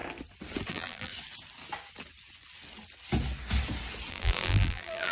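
Rustling and handling noise from a hand-held phone microphone, with scattered small clicks. Low rumbling starts about two-thirds of the way in.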